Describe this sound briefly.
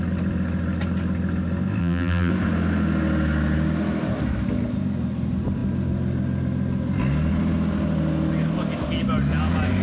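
Nissan RB25 turbocharged straight-six in a Mk1 Ford Capri idling steadily.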